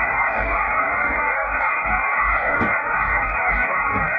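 Kenwood TS-440S HF transceiver giving steady static hiss, with no stations coming through, as it is tuned down the 10-metre band in upper sideband, with a few faint clicks. The band is empty because a geomagnetic storm has blacked out the higher HF bands.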